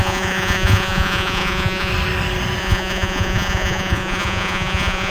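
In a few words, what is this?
drone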